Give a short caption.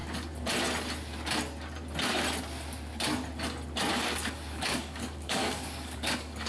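Hitachi crawler excavator's diesel engine running steadily under load while its bucket chops into a felled oil palm trunk, with many sharp, irregular knocks and cracks as the bucket edge bites and splits the fibrous wood.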